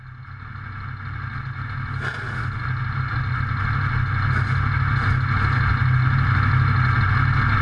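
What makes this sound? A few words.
race car engine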